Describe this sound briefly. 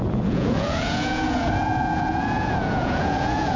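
GEPRC Mark 5 five-inch FPV quadcopter's brushless motors and propellers whining.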